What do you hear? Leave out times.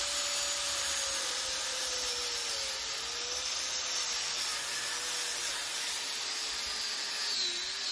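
Corded angle grinder cutting into an air-conditioner radiator coil, running steadily with a hissing grind.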